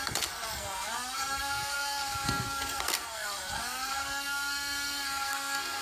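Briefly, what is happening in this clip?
Buzzbee Alpha Auto 72 foam-dart blaster firing on full auto: a motor whine that rises in pitch as it winds.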